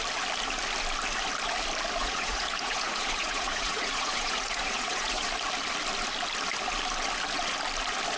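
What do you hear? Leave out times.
Steady running water, like a flowing stream, with an even rushing and trickling texture that does not change.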